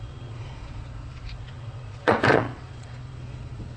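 A steady low hum with one short, sharp clack a little over two seconds in, from pliers being handled while wire ends are twisted at a workbench.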